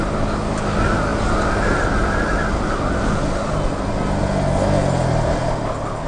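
Yamaha MT-15's single-cylinder engine running while the motorcycle is ridden at a steady speed, with wind rushing over the microphone. The engine note dips briefly about four and a half seconds in.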